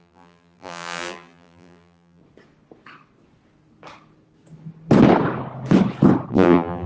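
A brief rustle, then four loud knocks and thumps in quick succession near the end, each dying away quickly: handling noise close to the microphone.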